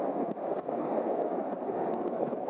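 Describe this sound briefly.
Honda CBR250R motorcycle on the move: a steady, unbroken rush of wind and engine noise with no changes in pace.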